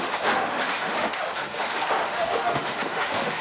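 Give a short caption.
Large hailstones, some softball-sized, pelting down: a dense, loud clatter of sharp cracking impacts over a steady rushing noise.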